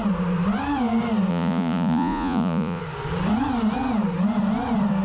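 Brushless motors and 5-inch propellers of an FPV racing quadcopter whining, the pitch rising and falling over and over as the throttle is worked.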